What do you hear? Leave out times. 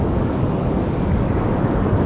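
Steady wind noise on the microphone over the wash of surf breaking on a sandy beach.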